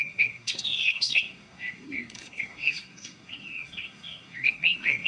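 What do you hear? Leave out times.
Caged green leafbird (cucak ijo) singing loudly: runs of quick chirps and rapid trills, phrase after phrase with short breaks.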